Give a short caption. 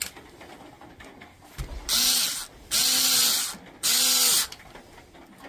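A power tool's electric motor run in six short bursts, each rising and falling in pitch, in two groups of three.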